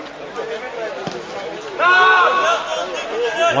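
A single loud, high-pitched shout from a voice on the football pitch, about two seconds in, lasting about half a second, over faint open-air field ambience.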